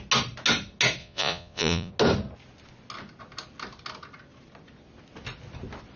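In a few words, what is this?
hammer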